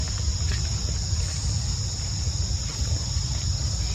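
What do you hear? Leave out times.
Insects trilling in a steady high-pitched chorus, two unbroken tones, over a low rumble.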